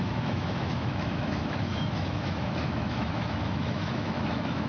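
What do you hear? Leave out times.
Double-stack intermodal train's loaded well cars rolling past: a loud, steady rumble of steel wheels on rail.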